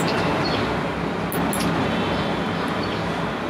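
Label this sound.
computer mouse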